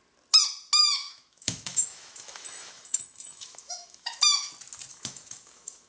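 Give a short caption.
A purple squeaky toy squeaking over and over as a dachshund puppy bites and chews it. The squeaks are short and high-pitched, each rising and falling, and come in quick runs of a few at a time with short pauses between.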